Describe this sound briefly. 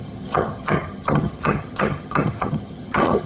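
Kitchen knife chopping avocado on a wooden cutting board.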